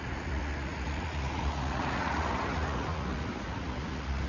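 Road traffic on a wet street: a passing vehicle's tyre hiss swells and fades about two seconds in, over a steady low traffic rumble.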